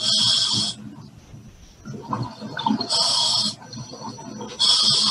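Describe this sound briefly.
Scuba diver breathing through a regulator on an underwater video.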